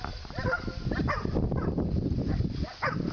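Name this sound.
dog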